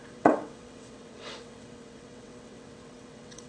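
A sharp click just after the start, then a duller knock about half a second in, as a wooden grip panel is pressed onto a steel 1911 pistol frame by hand; a couple of faint ticks near the end, over a faint steady hum.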